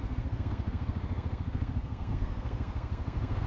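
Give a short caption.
Motorcycle engine running steadily while riding on a loose gravel road, with clatter from the gravel and tyres under the engine note. The engine note shifts a few times.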